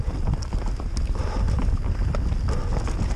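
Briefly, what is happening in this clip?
Wind rushing over a helmet-mounted camera's microphone on a fast downhill mountain bike run, with tyre rumble on dirt and the knocks and rattles of an Orbea Rallon full-suspension bike over rough ground.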